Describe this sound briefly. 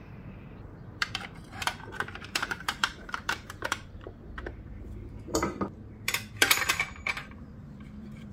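Intermittent clicks, taps and light clatter of metal rods and plastic parts being handled and fitted to a plunge router's base. The clatter comes in short clusters.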